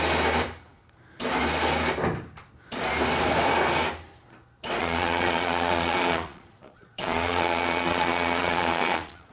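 Trailer-mounted electric winch running in five short bursts of one to two seconds each, with brief pauses between them. It is paying out cable as it lowers a car down the loading ramp in stages.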